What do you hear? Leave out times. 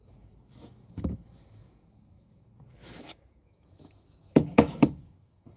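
Plunge router running as it cuts a hinge cup hole through a plywood jig.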